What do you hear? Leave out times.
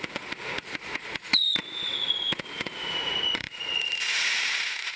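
Aerial fireworks display: a dense, rapid run of bangs and crackling.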